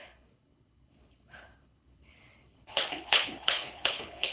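Jump rope skipping: the rope slaps the floor five times in quick, even rhythm, a little under three strikes a second, starting about three seconds in. Faint breaths come before it.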